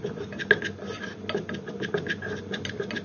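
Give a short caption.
A spoon scraping and stirring flour as it dry-roasts in a pan, a rapid rasping over a steady hum.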